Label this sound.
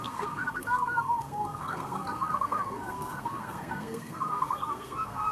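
zebra dove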